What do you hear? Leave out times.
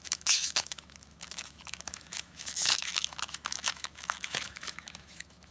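Foil wrapper of a Magic.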